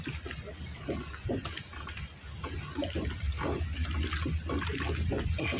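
Water lapping and sloshing against a small wooden outrigger canoe's hull, with irregular small splashes and drips, over a steady low rumble.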